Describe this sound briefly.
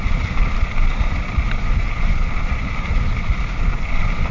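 Mountain bike riding over a rough gravel farm track: a steady rumble of wind and road noise on the bike-mounted camera's microphone, with tyre and frame rattle.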